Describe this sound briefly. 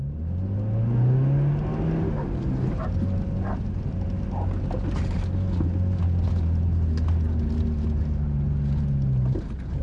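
A Suzuki off-road SUV's engine pulling on a trail.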